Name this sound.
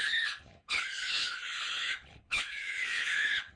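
dog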